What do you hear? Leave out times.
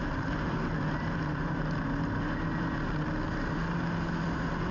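Engine running steadily and loudly.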